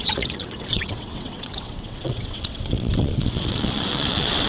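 Small splashes and water lapping as a lesser spotted dogfish is let go by hand over the side of a kayak. From about three and a half seconds in, a steady rushing hiss of wind and water takes over.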